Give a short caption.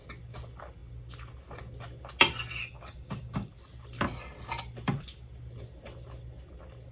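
Close-miked chewing and mouth sounds of someone eating soft food, with scattered sharp clicks of a metal spoon against a plate.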